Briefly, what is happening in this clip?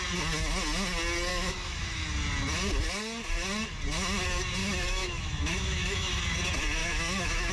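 KTM motocross bike's engine running hard around a dirt track, the throttle opened and shut over and over so that its pitch keeps rising and falling.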